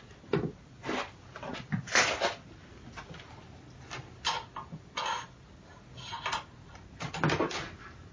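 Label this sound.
power drill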